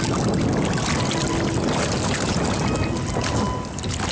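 Choppy water slapping and splashing irregularly against a kayak's hull.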